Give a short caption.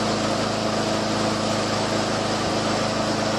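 McCulloch Premium 6053CD lawn mower engine running steadily.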